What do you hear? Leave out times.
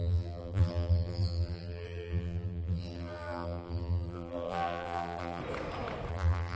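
A basketball bouncing repeatedly on a hardwood gym floor, with players' indistinct voices, all echoing in a large hall.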